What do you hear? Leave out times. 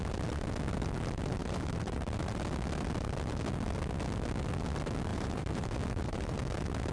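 Helicopter's engine and rotor running steadily at takeoff power in the climb, loud, with wind rushing over a microphone held at the open window.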